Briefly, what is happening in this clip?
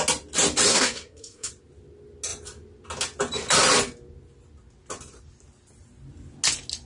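Metal parts of a computer case being handled and worked loose by hand: a dozen or so irregular clicks, rattles and scrapes, with quiet gaps between them.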